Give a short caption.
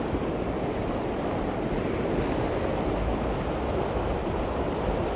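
Rapids of a mountain river rushing over rocks: a steady, unbroken rush of white water.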